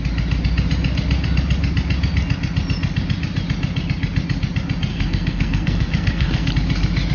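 A faint, steady background drone with rapid, even pulsing, like a small engine running at a constant speed.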